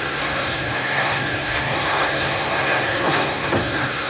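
Electric dog grooming clipper with a guard running with a steady buzz as it is drawn through a dog's fine coat. Two short sharp sounds break in a little over three seconds in.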